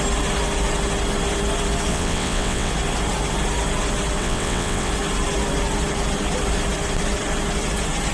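Fire engine idling with a steady rumble, its engine running to power the raised aerial ladder. A single sharp click about seven seconds in.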